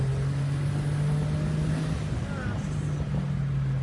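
Turbocharged 1.0-litre three-cylinder engine of a tuned VW Up TSI droning steadily under way, heard from inside the cabin, with a brief change in pitch a little over two seconds in.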